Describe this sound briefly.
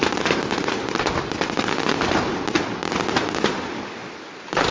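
Aerial fireworks display: shells exploding in quick, unbroken succession.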